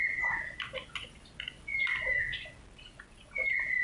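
Small clicks and scrapes of a screwdriver working the screws out of a coffee machine's plastic valve assembly. A short whistle-like tone, falling slightly in pitch, comes three times, about every two seconds, and is louder than the clicks.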